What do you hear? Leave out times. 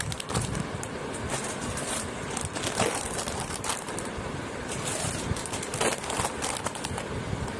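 Plastic food packets crinkling and rustling as they are handled, on and off throughout.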